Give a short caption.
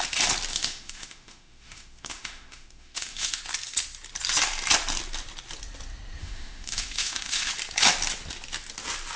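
Baseball trading cards and their foil pack wrappers being handled.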